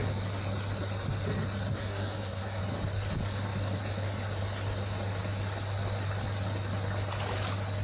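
Steady outdoor background hiss with a low hum underneath, broken by a few soft knocks.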